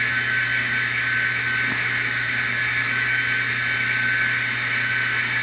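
Steady diesel engine sound from an ESU sound decoder in an N scale model diesel locomotive, played through its tiny onboard speaker, with a steady hiss and no change in pitch.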